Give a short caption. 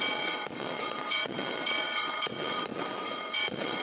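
Aerial fireworks display: a dense, continuous barrage of bangs and crackling from bursting shells, with steady ringing tones underneath.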